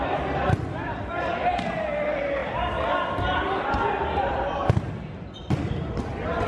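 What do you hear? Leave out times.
Dodgeballs thrown and smacking off the hardwood gym floor, walls and players.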